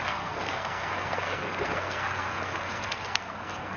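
A fast-flowing creek rushing steadily, with a hooked pink salmon splashing at the surface as it is fought in. A single sharp click comes a little over three seconds in.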